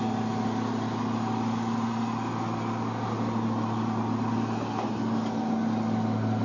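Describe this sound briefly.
Diesel engine of a Hino tractor-trailer running steadily under heavy load as it hauls a precast concrete bridge girder up a steep winding climb, a deep even hum at constant pitch.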